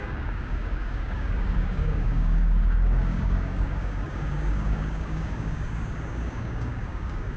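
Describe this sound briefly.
Street traffic noise.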